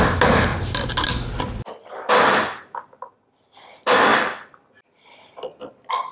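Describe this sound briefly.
Screwdriver prying at the retaining clips on a driveshaft U-joint's rusty bearing caps.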